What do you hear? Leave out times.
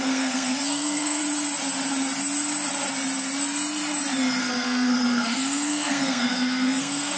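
Handheld electric concrete needle vibrator running continuously, its poker worked through fresh concrete. It makes a steady motor whine whose pitch keeps wavering up and down.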